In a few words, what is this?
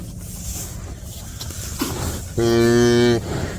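cow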